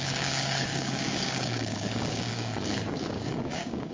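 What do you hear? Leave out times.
Mud-bog truck's engine held at high, steady revs in a deep mud pit.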